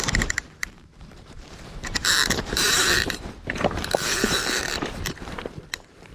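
Conventional fishing reel being cranked against a heavy fish on the line: irregular mechanical clicking and grinding of the reel, mixed with scratchy rubbing of a sleeve against the rod-mounted camera. The sound cuts off suddenly near the end.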